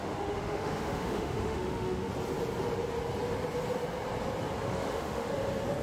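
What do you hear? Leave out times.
Subway train pulling away.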